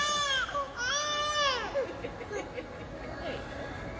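Baby girl crying just after having her ears pierced: two long, rising-and-falling wails, the second ending about two seconds in, after which the crying stops.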